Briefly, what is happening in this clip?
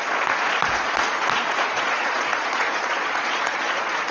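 Audience applauding.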